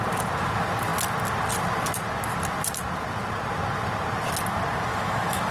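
Light, irregular clicks and crackles of baked apple chips being picked up and knocking against each other on a paper towel, over a steady background hiss.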